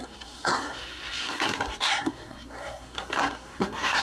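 Clear plastic storage tote knocking, scraping and flexing as a boy climbs into it and squeezes himself inside, with several separate sharp knocks.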